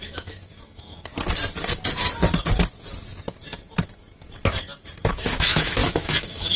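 Cat rolling and scrabbling inside a cardboard box: irregular scratching and scraping of claws and body on the cardboard, with light knocks. It comes in a short spell about one and a half seconds in and a longer one from about halfway on.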